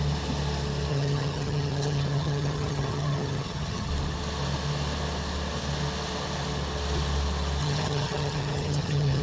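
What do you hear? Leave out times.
Boat's outboard motor running steadily with a constant low hum.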